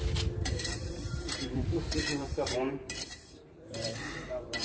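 Steel mason's trowel scraping and clinking against mortar and hollow ceramic bricks in a series of short, irregular strokes.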